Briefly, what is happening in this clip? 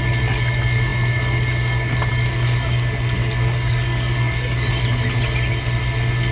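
Liquid trickling from the spouts of a miniature toy juicing machine into small buckets, over the steady hum of its small pump motor.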